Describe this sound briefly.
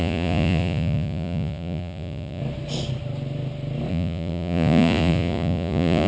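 Dirt-bike engine revving up and falling back again and again as the rider works the throttle on a rough dirt trail.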